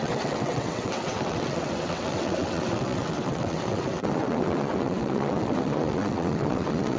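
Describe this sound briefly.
Ferrovie Appulo Lucane narrow-gauge diesel railcar running steadily along the 950 mm line, a continuous even noise of wheels on rail and engine.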